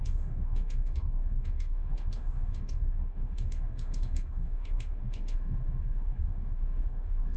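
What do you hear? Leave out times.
Steady low rumble and hum of the CNC stone saw and shop machinery. Over it come runs of quick, light clicks with short pauses between them while the spindle head is jogged slowly toward the indicator's zero.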